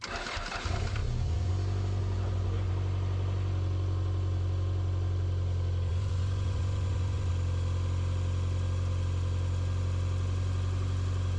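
Toyota MR2 Turbo's 3S-GTE turbocharged four-cylinder engine cranking briefly on a second start attempt, catching about a second in, then running at a steady idle.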